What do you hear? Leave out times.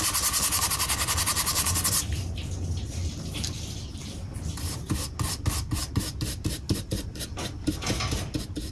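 Flat bristle brush scrubbing oil paint onto canvas.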